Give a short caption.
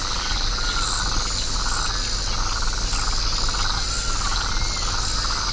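Evening chorus of frogs and insects.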